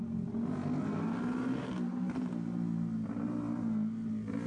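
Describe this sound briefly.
Yamaha Sniper 135 underbone motorcycle's single-cylinder four-stroke engine revving up and falling back over and over as the bike accelerates and slows through tight turns.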